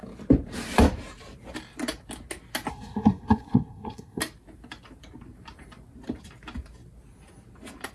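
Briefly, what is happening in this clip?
Wooden crate handled on a wooden table.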